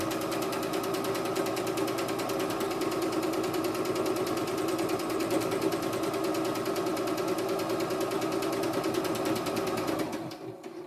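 CNY E960 computerised sewing-and-embroidery machine stitching an automatic buttonhole on its own, a steady fast needle rhythm. It winds down and stops about a second before the end.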